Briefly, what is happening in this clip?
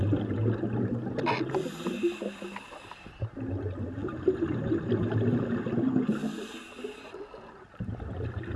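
Scuba diver breathing through a regulator underwater.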